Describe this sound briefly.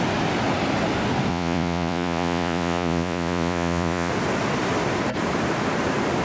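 Whitewater of Fourth Chilnualna Falls rushing over granite at the brink of the fall, a loud, steady rush of water heard close up.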